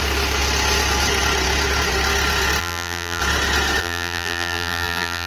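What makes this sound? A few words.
bulldozer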